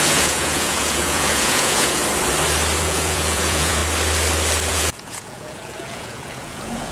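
Wind buffeting the microphone and water rushing past a moving boat, over a low steady boat-engine drone. It cuts off abruptly about two-thirds of the way through, leaving a quieter steady boat-engine hum.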